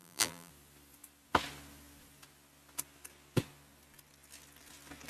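Soft clicks and taps of trading cards and a card pack being handled: about half a dozen scattered sounds, with a small cluster near the end. A low steady fan hum runs underneath.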